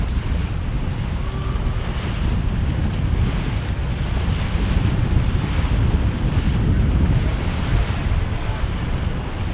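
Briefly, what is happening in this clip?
Wind buffeting the microphone over surf at an ocean inlet, with the motors of passing boats mixed in.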